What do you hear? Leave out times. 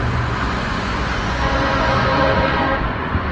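Busy road traffic noise from cars, minibuses and motorbikes passing below.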